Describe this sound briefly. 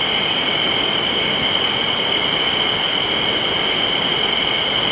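Crickets trilling continuously in a steady night insect chorus.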